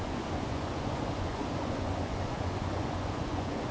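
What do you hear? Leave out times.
Waterfall: water pouring and splashing in a steady, deep rush that does not change.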